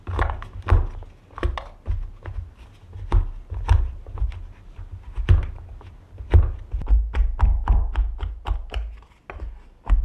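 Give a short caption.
Flour being sifted through a fine-mesh metal sieve into a glass bowl: a steady rasping hiss with light ticks of the sieve being tapped.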